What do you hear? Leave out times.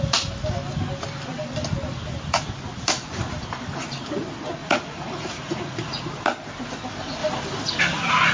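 A large knife chopping raw chicken on a wooden chopping block.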